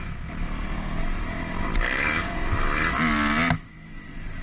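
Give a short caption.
Dirt bike engine running under the rider, revving up and down through the throttle.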